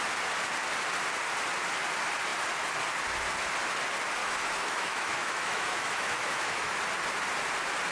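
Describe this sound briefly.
A large concert audience applauding: steady, dense clapping.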